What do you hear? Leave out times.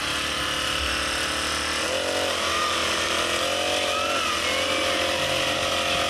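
Small engine of a backpack brush cutter converted into a rotary paddy weeder, running steadily under load, its pitch rising and falling as it works through the weeds between rice rows.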